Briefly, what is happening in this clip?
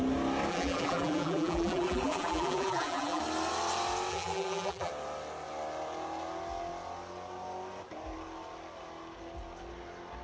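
High-powered street car's engine revving hard.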